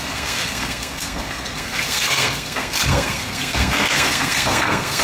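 Rustling and shuffling as people shift and handle things on an exam table, in several short bursts in the second half.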